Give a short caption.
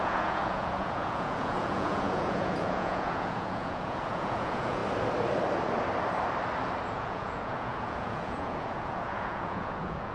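Steady road traffic noise.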